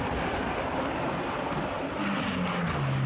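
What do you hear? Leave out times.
Stand-up jet ski racing across the water at speed, its engine running high over a hiss of spray.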